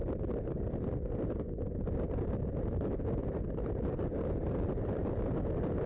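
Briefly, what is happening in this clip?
Wind buffeting the action-camera microphone of a moving motorcycle, with the bike's engine and road noise under it as a steady low rush.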